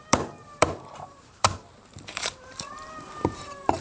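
Heavy cleaver chopping through a grass carp onto a round wooden chopping block. Four sharp strikes come in the first two seconds, then a couple of lighter knocks near the end.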